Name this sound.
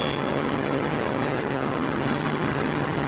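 background noise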